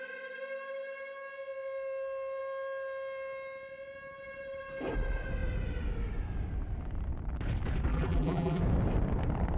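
A test-site warning siren sounds one steady tone for the first half, then about halfway through a rocket engine static firing starts suddenly. The Saturn F-1 engine's roar builds and grows louder, drowning everything out.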